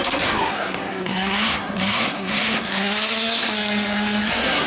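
Mini Cooper drift car's V6 engine revving hard through a spin, the revs rising and falling several times a second then held high near the end, with a burst of tyre squeal about three seconds in.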